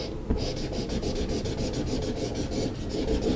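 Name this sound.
marker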